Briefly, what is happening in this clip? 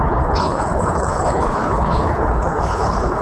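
Steady outdoor ambience: an even low noise with faint bird chirps.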